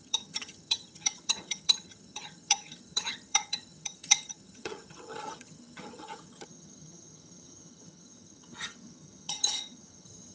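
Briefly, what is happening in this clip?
Metal spoon clinking against a pot while stirring yogurt.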